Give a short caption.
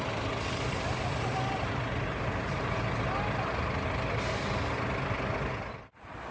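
City street traffic: vehicles running past with a steady low engine hum.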